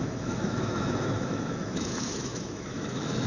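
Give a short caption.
Horizontal veneer slicing machine running steadily.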